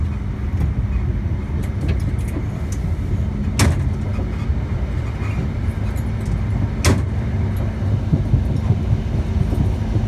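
Interior of a moving High Speed Train coach: a steady low running rumble with a steady hum, broken by two sharp clacks about three seconds apart near the middle.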